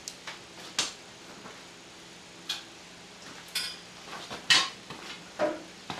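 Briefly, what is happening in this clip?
Scattered sharp metallic clinks and knocks, about half a dozen separate hits.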